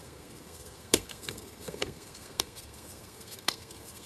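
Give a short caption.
Blocks of gym chalk snapped and crushed by hand: a dense run of crisp, irregular crunches and cracks.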